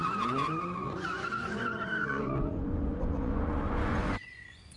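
BMW i8 and a second car launching hard from a standing start, tyres squealing and engine notes climbing and dropping through the gear changes. The sound cuts off suddenly about four and a half seconds in.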